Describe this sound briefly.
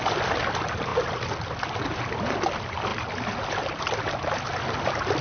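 Small waves lapping and splashing against shoreline rocks: a steady wash dotted with many little splashes and trickles.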